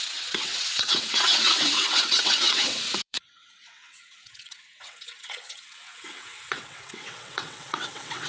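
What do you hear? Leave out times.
A steel spoon stirring and scraping thick ground paste in an iron wok, with many sharp clicks of the spoon knocking the pan.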